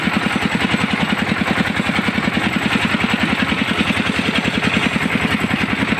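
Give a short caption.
Engine of a mobile rice-huller vehicle running steadily as it drives, with a fast, even firing beat.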